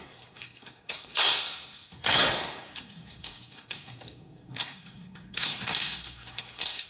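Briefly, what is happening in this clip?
Kitchen clatter: a string of irregular sharp clicks and knocks from things being handled.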